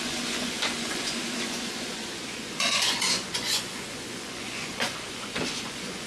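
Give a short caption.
Food sizzling in a frying pan, with occasional clicks and scrapes of a metal utensil against the pan.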